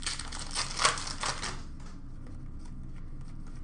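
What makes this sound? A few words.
card pack wrapper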